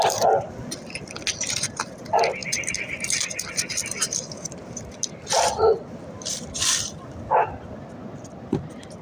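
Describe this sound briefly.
Dry, papery garlic skins crackling and rustling as cloves are peeled by hand over a plastic plate. The sound comes as irregular crackles, with several short louder bursts.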